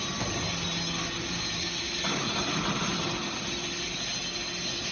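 A hydraulic metal-chip briquetting press running through its cycle: a steady hum over a loud mechanical hiss from its hydraulic power unit, changing in tone about two seconds in.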